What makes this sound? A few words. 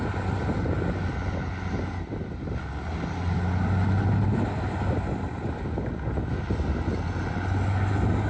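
construction machinery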